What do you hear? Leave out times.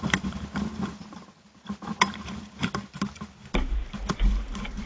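Irregular clicks, knocks and scuffs carried through the hull of a small wooden-decked sailing canoe to a camera fixed on its bow, as the canoe is moved from the sand into shallow water.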